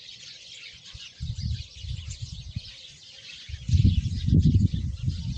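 Outdoor nature ambience: a dense, steady chorus of birds chirping, with irregular low rumbling that grows heavier about four seconds in.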